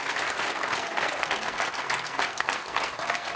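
A room full of people applauding, with many hands clapping steadily.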